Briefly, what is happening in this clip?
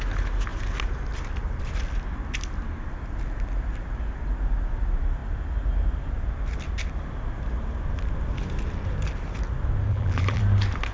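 Scattered clicks and light footsteps from a camera carried while walking, over a steady low rumble.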